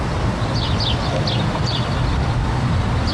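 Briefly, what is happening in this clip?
Small birds chirping: short, falling high notes, often two or three in quick succession, repeating over a low, uneven rumble.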